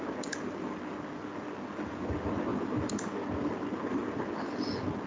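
Computer mouse clicks: a quick press-and-release pair about half a second in and another about three seconds in, over a faint steady hiss.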